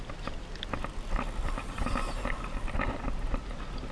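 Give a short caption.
Irregular knocks, taps and splashes from a plastic sit-on-top fishing kayak rocking on the sea, with rod and paddle handled against the hull, over a steady low rumble.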